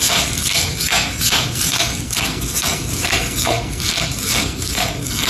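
Hand-twisted glass seasoning grinder grinding, a steady run of short crunching strokes at about three a second.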